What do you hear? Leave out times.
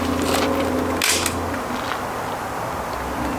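Staple gun firing staples through upholstery fabric into a car seat.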